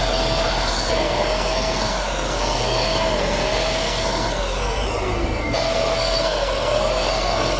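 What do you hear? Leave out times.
Small handheld electric paint sprayer running with a steady motor whine whose pitch dips briefly again and again.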